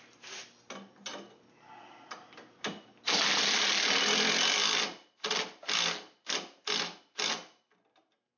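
Cordless drill boring a quarter-inch hole through PVC pipe clamped in a vise: a few handling knocks, then the drill runs for about two seconds, followed by five short trigger bursts.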